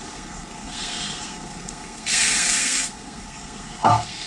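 An aerosol can of water-displacing gun-cleaning solvent hissing in one short spray burst of under a second, sprayed into a rifle bore. About four seconds in comes a single sharp knock, the loudest sound.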